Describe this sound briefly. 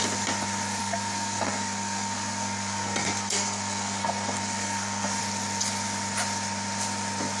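Gravy sizzling in a frying pan while a wooden spoon stirs and scrapes it, over a steady low hum.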